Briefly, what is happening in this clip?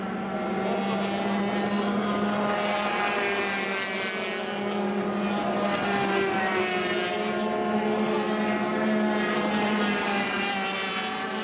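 Two-stroke racing outboard engines of 350cc-class powerboats running at high revs, several at once, their pitch drifting up and down as the boats pass and turn.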